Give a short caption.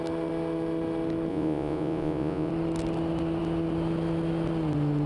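Multiplex EasyStar II's electric motor and pusher propeller running in flight, a steady buzzing hum.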